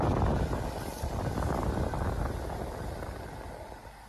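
Low, gusty rumbling noise on the microphone, loudest at the start and fading away over the next few seconds.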